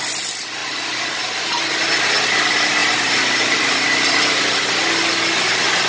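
Large HEPA dust-extractor vacuums running with a loud, steady rushing noise and a constant high whine. There is a short burst of higher hiss near the start.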